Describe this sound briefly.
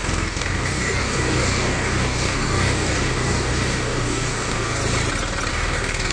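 Diesel tractor engine running, cut between clips.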